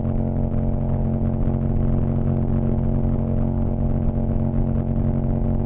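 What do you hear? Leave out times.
Yamaha MT-07's parallel-twin engine with an Akrapovic titanium exhaust running at steady revs.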